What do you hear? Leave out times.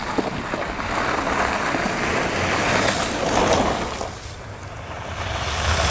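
Skoda Kodiaq SUV driving along a dirt off-road track.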